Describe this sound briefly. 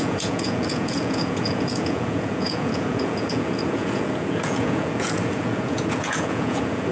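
Small aluminium clutch parts handled in the hands, giving faint scattered clicks and metal ticks over a steady low room hum.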